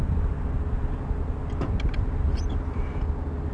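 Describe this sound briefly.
Wind buffeting the microphone high on a ship's radar mast.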